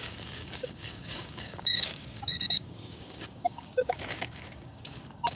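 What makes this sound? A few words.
metal detector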